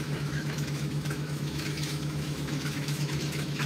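Light taps and scrapes of hands working dough on a floured sheet, with an empty glass bottle picked up and rolled over the dough as a rolling pin. A steady low hum runs underneath.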